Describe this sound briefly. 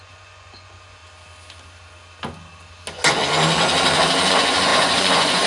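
Two sharp clicks.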